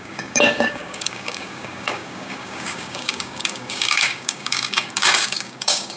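Ice cubes dropped one by one into a glass, clinking against it several times; the loudest clink, about half a second in, rings briefly.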